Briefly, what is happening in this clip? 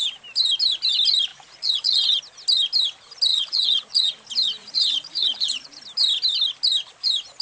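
A colony of white-eyes (kecial kuning) chattering together.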